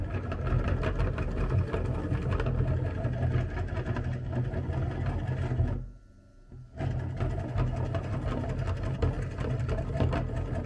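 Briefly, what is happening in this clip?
Belt-driven meat grinder running steadily with a low hum as it grinds bars of soap into crumbs.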